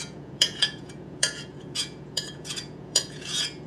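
A spoon scraping and clinking against the inside of a stainless-steel saucepan as thick glaze is scraped out into a bowl: a quick, uneven run of short, sharp scrapes and clicks, two or three a second.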